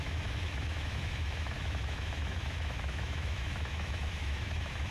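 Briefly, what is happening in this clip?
NASCAR stock car running at speed on an oval, heard through a roof-mounted GoPro as a steady, loud rush of wind noise that all but buries the V8 engine, so lifting off and getting back on the throttle can hardly be heard.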